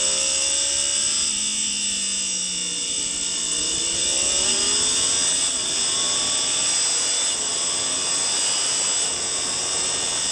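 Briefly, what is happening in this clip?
Onboard sound of an Aprilia RSV4 sport bike on track at full speed.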